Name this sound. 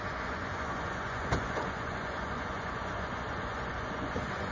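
vehicle engine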